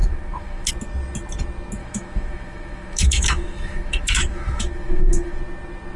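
Computer keyboard keys clicking in scattered short groups with pauses between, loudest a little past halfway.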